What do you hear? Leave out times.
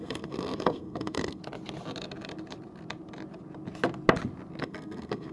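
Stiff clear plastic packaging scraping and clicking as fingers work a trading card out of a tight plastic holder.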